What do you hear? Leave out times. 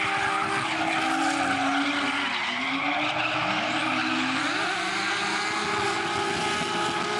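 Two drift cars sliding in tandem. Their engines rev up and down against each other with constantly shifting pitch, over the continuous hiss and squeal of spinning, sliding tyres.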